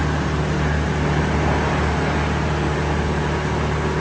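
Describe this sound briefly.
Plastic film washing and recycling line running: a steady machine noise from its electric motors and gear drives, with the crusher and washers working.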